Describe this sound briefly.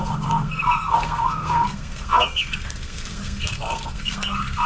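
A flock of ten-day-old broiler chicks peeping: many short, high chirps in quick runs, mixed with longer, lower calls that drop in pitch at their ends.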